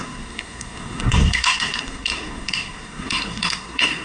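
A spoon clinking and tapping against a bowl a dozen or so times as chopped tomato, onion and cilantro dressing is scraped out of it onto a salad, starting about a second in, with a soft thump as the first of it lands.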